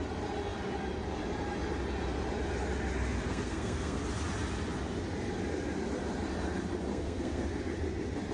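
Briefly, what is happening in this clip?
Freight cars rolling past at close range: a loud, steady rumble of steel wheels on rail with a rhythmic clickety-clack as the trucks cross the rail joints.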